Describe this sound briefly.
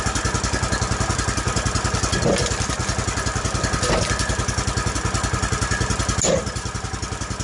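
Small gasoline engine of a Woodland Mills bandsaw sawmill idling steadily, with several sharp clunks and knocks as a log is rolled and set on the mill's steel bed.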